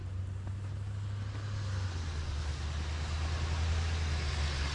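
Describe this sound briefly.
Pickup truck driving past on a snow-covered street.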